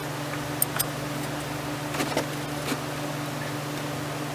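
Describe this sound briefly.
Light wooden knocks and clicks as glued pine rings are stacked and pressed together on a workbench. The knocks are scattered.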